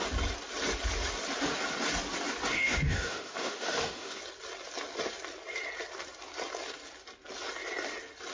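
Plastic trash bag rustling and crinkling as trash is put into it, with a few low thumps of handling.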